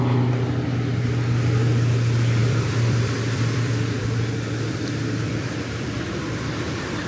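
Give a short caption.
Ocean surf washing steadily onto the beach.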